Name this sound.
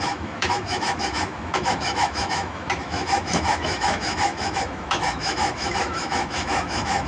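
file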